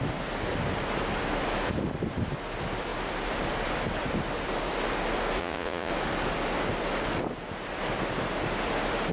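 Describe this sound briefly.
Steady rush of wind over choppy open sea.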